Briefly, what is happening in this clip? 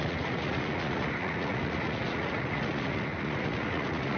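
Pakistan Railways passenger train running at speed, heard from the coach's open window: a steady rush of wheels on rail and passing air, with a high steady whine and occasional clicks over the rail joints.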